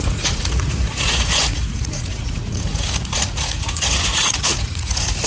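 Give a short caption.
Dry leaf litter and twigs rustling and crackling as they are trodden on and brushed through, in short irregular crackles over a low steady rumble.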